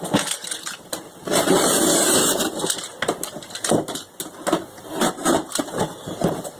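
Cardboard mailing box being handled and opened by hand: scattered knocks and scrapes of cardboard, with a longer tearing, rustling stretch of about a second starting near one and a half seconds in.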